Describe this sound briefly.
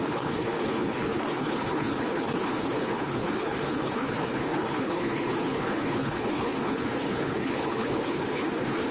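Steady background hiss of room noise.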